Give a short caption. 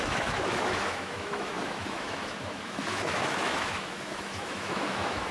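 Small sea waves breaking around rocks and washing up a pebble beach.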